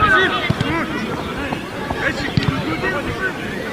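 Distant shouting and calling of players and spectators around a grass football pitch, with a couple of short thumps, one under a second in and one past halfway.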